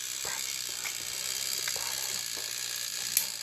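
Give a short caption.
Battery-powered Thomas & Friends toy engines running their motors against each other on plastic track: a steady high whir with clicks and rattles of plastic wheels and couplings.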